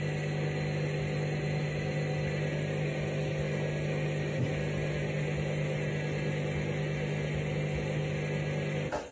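Candy front-loading washing machine running a wash on its bleaching cycle: a steady motor hum as the drum turns through heavy suds, with a single click about halfway. The hum cuts off suddenly near the end.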